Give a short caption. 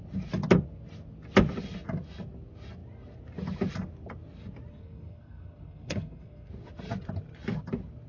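Irregular metal knocks and clanks inside a car door shell as the window regulator is unbolted and worked loose, several of them sharp and loud, over a steady low hum.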